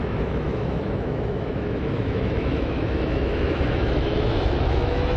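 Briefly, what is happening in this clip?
Boeing 777-300ER's GE90 turbofans running as the airliner taxis close by: a loud, steady rush with a low hum and a steady whine.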